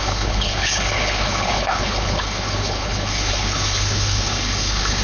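Batter-coated frankfurters (corn dogs) deep-frying in a pot of oil, a steady sizzle, with two light taps of tongs about one and two seconds in as they are turned.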